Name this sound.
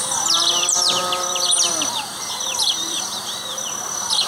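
cattle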